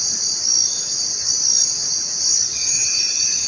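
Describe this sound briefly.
Night insect chorus: a dense, steady, high-pitched trilling.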